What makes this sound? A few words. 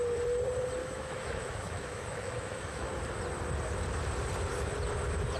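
electric scooter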